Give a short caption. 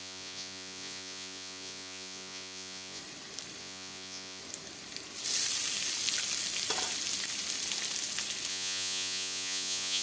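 Chilli and ginger frying quietly in oil in a kadai.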